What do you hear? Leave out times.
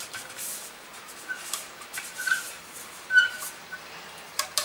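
Scattered clicks, taps and light knocks from handling a roll of tubeless rim tape while laying it into the bed of a bicycle rim held in a truing stand.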